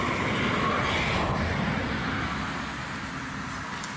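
Motorcycle on the road: engine and wind rushing at riding speed, louder for the first two seconds and then easing off.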